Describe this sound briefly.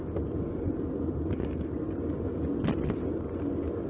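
Riding a bicycle with a handlebar-mounted action camera: steady wind rumble on the microphone and road noise, with frequent sharp clicks and rattles from the bike and mount over the road surface and a few louder knocks scattered through.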